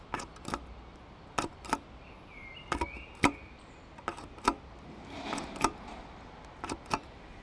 Sound effects > Objects / House appliances
250607 Albi - Street light crossing button
Subject : A button on street lights to activate the pedestrian crossing Date YMD : 2025 06 07. 05h43ish Location : Albi 81000 Taarn Occitanie France. Hardware : Tascam FR-AV2, Rode NT5 with WS8 windshield. Had a pouch with the recorder, cables up my sleeve and mic in hand. Weather : Grey sky. Little to no wind, comfy temperature. Processing : Trimmed in Audacity. Other edits like filter, denoise etc… In the sound’s metadata. Notes : An early morning sound exploration trip. I heard a traffic light button a few days earlier and wanted to record it in a calmer environment.
Mono, FR-AV2, Tascam, Outdoor, Occitanie, hand-held, Single-mic-mono, morning, 2025, Albi, click, Early, traffic-light, Wind-cover, France, Rode, City, WS8, 81000, Tarn, NT5, press, button, Early-morning, handheld